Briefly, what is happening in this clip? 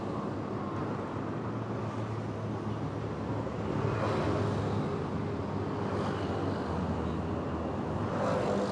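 Roadside traffic.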